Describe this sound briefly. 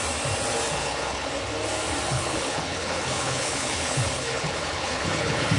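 Steady, loud rushing hiss of steel-workshop noise, with faint low knocks now and then.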